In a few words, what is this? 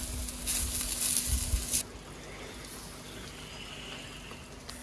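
handling noise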